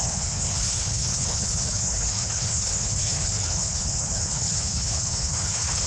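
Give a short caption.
Steady chorus of insects, a continuous high-pitched buzz that never breaks, over a low outdoor rumble.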